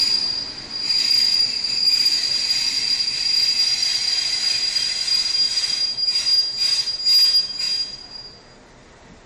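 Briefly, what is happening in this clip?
A passenger train running past and braking to a stop.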